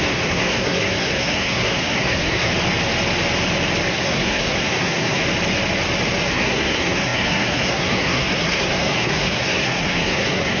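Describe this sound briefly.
Mahindra Arjun Novo 605 DI-i tractor's diesel engine running steadily under load, driving a rotavator that churns and splashes through the mud of a flooded paddy field.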